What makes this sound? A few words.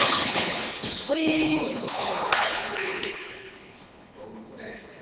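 badminton racket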